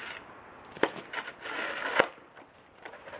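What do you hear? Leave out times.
Two shovels with spring-loaded skid plates scraping and crunching through packed, icy snow, with irregular sharp clacks and scrapes as the blades dig in and snow is flung.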